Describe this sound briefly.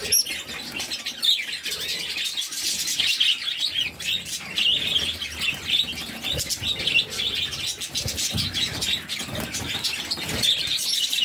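Budgerigars chirping and chattering continuously, with many quick high calls overlapping.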